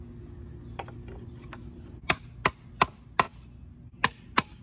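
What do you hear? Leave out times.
A mallet knocking a wooden wedge into a workbench's through-tenon.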